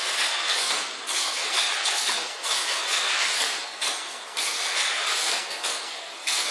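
Corrugated-box folder gluer running: a steady mechanical clatter that swells louder about every second and a quarter.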